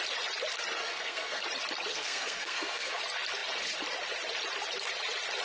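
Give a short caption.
Shallow stream trickling steadily over rocks.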